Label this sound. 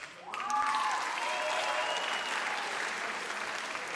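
audience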